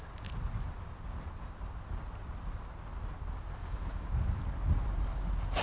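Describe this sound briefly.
Golf driver striking a ball off the tee.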